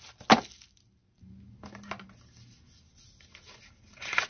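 A small cardboard product box being handled and opened by hand: a sharp knock about half a second in, then small ticks and a scraping rustle of card near the end.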